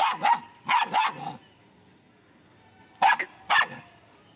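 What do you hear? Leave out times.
Belgian Malinois puppies barking in quick clusters of short yaps, with brief pauses between them, ending in two single barks.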